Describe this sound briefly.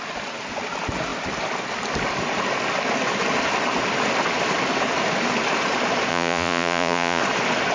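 Mountain stream water splashing and rushing over rocks in a small cascade.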